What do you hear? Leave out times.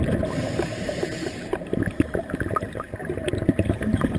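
A scuba diver's regulator breathing, heard underwater through a camera housing.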